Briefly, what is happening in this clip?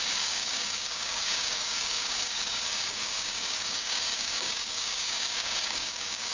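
Flat rice noodles and bean sprouts sizzling steadily in a hot wok as they are stirred and turned with a wooden spatula.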